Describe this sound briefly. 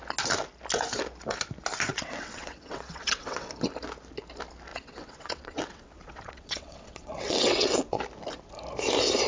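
Close-miked eating of instant ramen and kimchi.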